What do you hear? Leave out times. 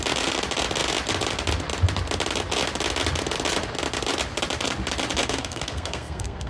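Consumer fireworks fountain crackling: a dense, continuous rattle of rapid small pops as it sprays sparks.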